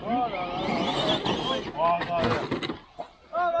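Men's voices talking and exclaiming, the words not clear, with a short burst of hiss about a second in.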